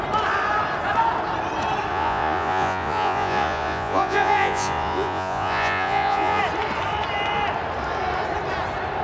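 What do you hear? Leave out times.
Live arena sound of a boxing bout: a steady hum of crowd voices with shouts, and scattered dull thuds of gloved punches landing and feet on the ring canvas.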